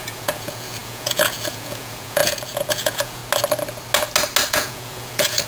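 A small lump of freshly cast aluminium being handled and tapped with a metal tool on a wooden board: scattered sharp clinks and knocks, with a quick run of four or five about three and a half seconds in.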